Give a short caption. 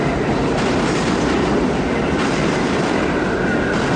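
Bombardier R62A subway train pulling out on the far track, a loud steady rumble with clicks of the wheels over rail joints.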